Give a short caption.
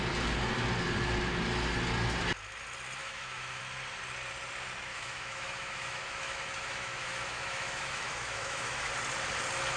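Zetor Forterra 115 tractor's turbocharged diesel engine working steadily under load while pulling a cultivator across the field.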